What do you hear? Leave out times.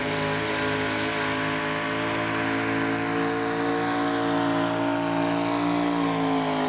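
Modified four-wheel-drive pulling truck's engine held wide open as it drags a weight-transfer sled, loud and steady.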